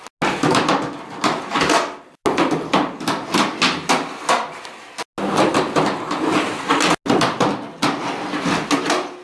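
Skateboard on a concrete floor: wheels rolling, with repeated clacks of the wooden deck popping and landing and the trucks grinding along the metal edge of a skate box. It comes in several short takes, each cut off abruptly by a brief silence.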